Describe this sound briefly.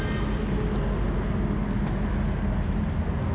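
Ambience at an open-air charcoal grill: a steady low rumble of road traffic with scattered sharp clinks and scrapes of metal skewers and a coal shovel.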